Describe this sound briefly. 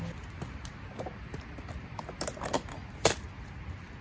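Scattered knocks and clicks from handling a gas walk-behind rotary lawn mower and fitting a plastic pipe striper roller to it.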